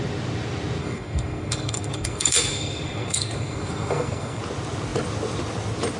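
Light metallic clicks and clinks from hand-handled test equipment, loudest as a quick cluster of clinks about two seconds in and a single click just under a second later, over a faint steady hum.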